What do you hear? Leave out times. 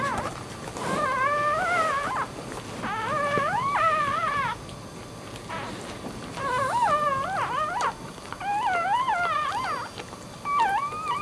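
Newborn dachshund puppy crying with high, wavering squeals while its mother licks it clean.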